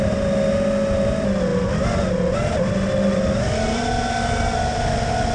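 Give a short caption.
FPV quadcopter's Emax RS2205 brushless motors and propellers whining in flight, the pitch rising and falling as the throttle changes.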